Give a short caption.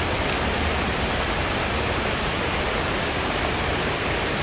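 Steady rushing of creek water.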